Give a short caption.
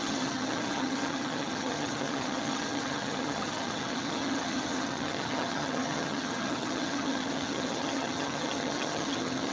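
Caterpillar 330 tracked excavator's diesel engine running steadily under load while it works its arm, a drone with a hum that wavers slightly in pitch.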